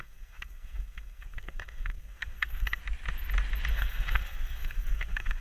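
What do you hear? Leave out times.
Mountain bike descending a rough forest singletrack: tyres crackling over dirt, roots and stones and the bike rattling, getting louder and quieter as the pace changes. Heavy wind buffeting on the camera microphone underneath.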